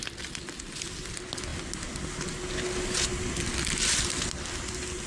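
Wood campfire crackling, with scattered sharp pops and one louder burst of crackle about four seconds in, over a low steady rumble.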